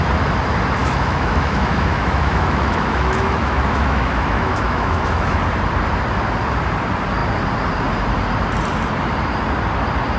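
Class 158 diesel multiple unit pulling away, its engine rumble steady and slowly fading as it draws off.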